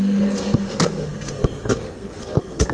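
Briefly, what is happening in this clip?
A football slapping into hands and against the turf during goalkeeper catching practice: about nine sharp, irregular thuds.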